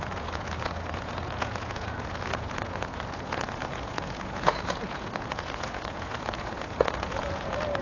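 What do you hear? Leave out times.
Steady hiss of rain with many small ticks of drops. Three louder sharp knocks stand out.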